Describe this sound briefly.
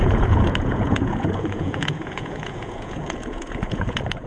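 Underwater ambience heard through a submerged camera: a constant crackle of many small clicks.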